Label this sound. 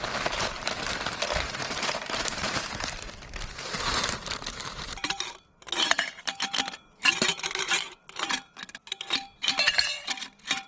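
pouring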